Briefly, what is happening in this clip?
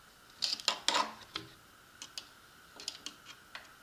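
Scattered clicks and light rattles of a small screwdriver working the screws of an RC jet boat's plastic jet-drive nozzle.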